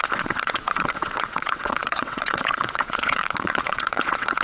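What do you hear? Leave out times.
Heavy rain striking close to the microphone: a dense, irregular stream of sharp ticks and taps.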